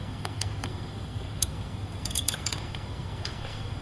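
Light metallic clinks and ticks of small metal parts being handled, most likely the removed throttle-cable bracket and its screws, with a quick cluster of clinks about halfway through.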